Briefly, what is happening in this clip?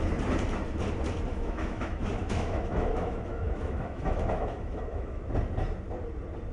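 Konan Railway 7000-series (ex-Tokyu 7000) electric railcar running, heard from inside the car: a steady rumble of wheels on track with irregular clicks and knocks from the rail joints.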